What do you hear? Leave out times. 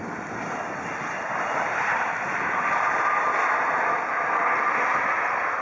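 Jet engines of a twin-engine regional airliner with tail-mounted engines, just touched down and rolling out on the runway.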